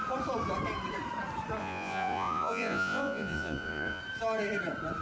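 Emergency vehicle siren wailing in a slow rise and fall. It slides down for about three seconds, sweeps back up quickly, holds, then starts falling again near the end.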